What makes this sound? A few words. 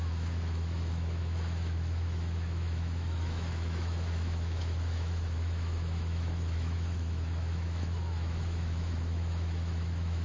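personal watercraft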